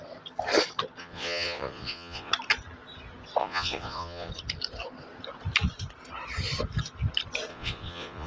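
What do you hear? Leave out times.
Close-up chewing and wet mouth smacking of a person eating rice and pork curry by hand, in short irregular clicks, with fingers squishing and mixing rice on a steel plate.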